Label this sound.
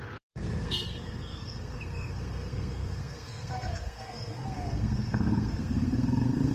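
motorcycle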